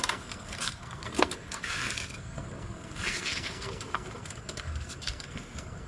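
Avia Crown e-bike being ridden: its body and fittings rattle and click irregularly, with two short rushes of noise and a faint steady high whine.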